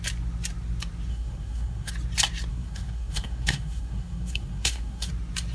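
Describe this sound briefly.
Tarot cards being handled and shuffled to draw the next card.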